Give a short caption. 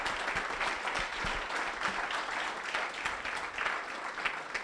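Audience applauding.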